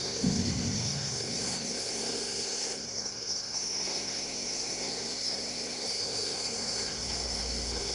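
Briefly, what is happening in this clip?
Angle grinder with a cutting disc running and cutting into a metal piece clamped in a bench vise: a steady, high-pitched grinding hiss that holds through.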